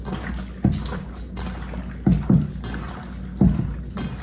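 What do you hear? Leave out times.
Hands squeezing and mixing wet chopped meat in a stainless steel bowl: irregular wet squelches and smacks, with a few sharper knocks against the bowl.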